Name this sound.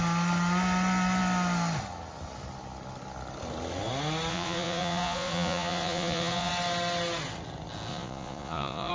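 chainsaw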